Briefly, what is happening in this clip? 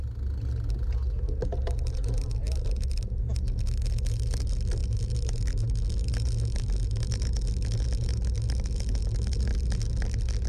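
A vehicle on the move.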